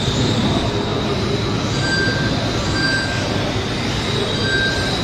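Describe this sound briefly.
Tamiya F1 radio-controlled race cars' electric motors and gears whining as the cars lap the track. A steady high whine, with short higher tones and brief rising whines coming and going as cars speed up and pass.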